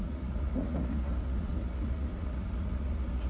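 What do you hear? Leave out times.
Trenord TAF electric multiple unit heard from inside the coach while running: a steady low rumble of the wheels on the track.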